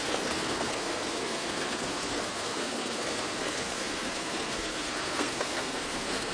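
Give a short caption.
Steady, loud rushing noise like heavy rain, the masking sound laid over a subliminal track.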